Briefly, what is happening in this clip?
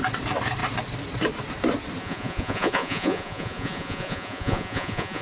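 Breaded luncheon meat slices shallow-frying in oil in a pan, with metal tongs turning them.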